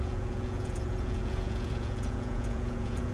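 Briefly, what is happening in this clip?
A vehicle's engine running under way over steady road rumble, with scattered light clicks.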